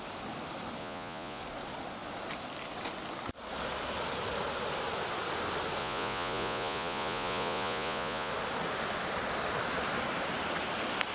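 Brown floodwater rushing and churning steadily through a swollen concrete-lined drainage channel. The rush drops out for a moment about three and a half seconds in and comes back a little louder, and a single sharp click sounds near the end.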